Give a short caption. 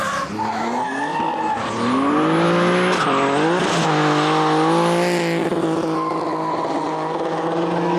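Drift cars sliding sideways, their engines revving hard over squealing tyres, the engine note dipping and climbing as the throttle is lifted and reapplied.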